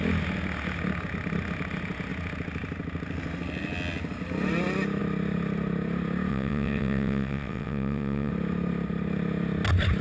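250-class motocross bike engine heard from the rider's helmet camera, revs rising and falling at first, then running steadily at low revs. Several loud thumps near the end.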